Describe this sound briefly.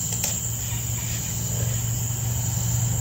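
Steady high-pitched chorus of crickets and other insects.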